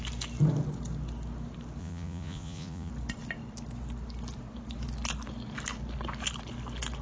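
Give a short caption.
A person chewing and biting barbecued chicken off the bone close to the microphone, with many small wet clicks and smacks over a steady low hum.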